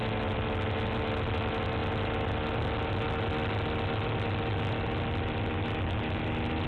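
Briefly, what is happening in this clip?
Onboard sound of a Swift DB4 Toyota Atlantic race car's four-cylinder engine held at high revs, loud and steady over wind rush.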